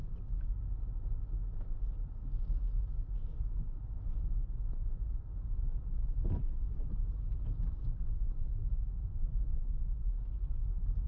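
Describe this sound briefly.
Vehicle driving on a wet dirt road: a steady low rumble of engine and tyres, with scattered sharp clicks and knocks.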